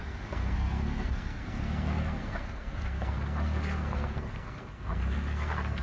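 Two-door Jeep Wrangler's engine running at low revs as it crawls up a rock ledge, easing off briefly a little past halfway and then pulling again, with scattered light crunches over the top.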